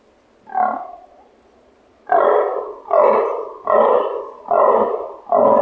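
Fallow stag grunting, its rutting call: one short grunt, then a run of five grunts in steady rhythm, about one every 0.8 seconds.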